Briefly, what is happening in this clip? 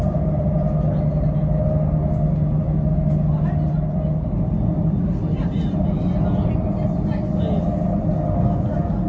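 Interior running noise of a high-speed train carriage in motion.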